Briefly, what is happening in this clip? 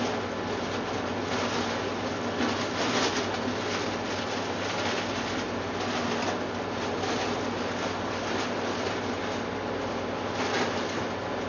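Steady kitchen background hiss with a low hum, broken by faint rustling and a few light clicks.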